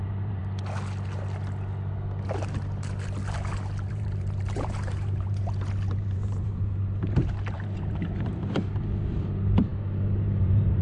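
A steady low hum runs throughout, with scattered short knocks and water splashes as a hooked largemouth bass is fought to the side of a kayak.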